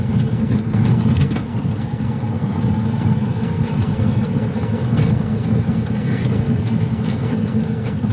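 Cabin noise of a moving Piaggio Ape E-City FX electric three-wheeler: a steady low road rumble from the tyres on a rough rural road, with small rattles and knocks from the body. A faint whine comes and goes in the first half.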